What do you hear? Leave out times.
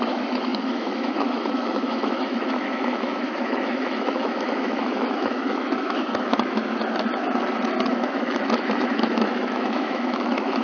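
Running noise of an HO scale model train carrying the camera along the track.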